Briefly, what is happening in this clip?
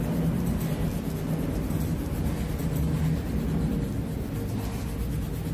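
Coloured pencil shading on paper, a steady rubbing of the pencil against the sheet as an area is coloured in.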